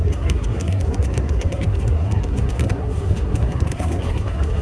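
Raindrops ticking irregularly over a steady low rumble.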